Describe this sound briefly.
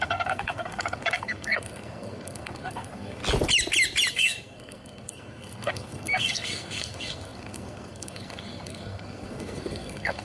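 Rose-ringed parakeets squawking and chattering close to the microphone.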